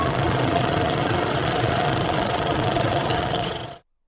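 Film projector running: a steady mechanical whir and clatter that fades out near the end.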